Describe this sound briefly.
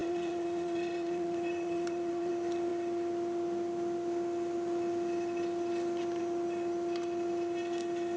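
Bandsaw running steadily with a constant hum.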